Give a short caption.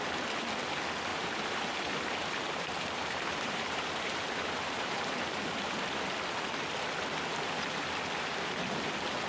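Steady, even hiss of running water, like a pond inflow or aerator.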